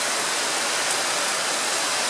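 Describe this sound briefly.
Storm rain falling steadily, an even hiss.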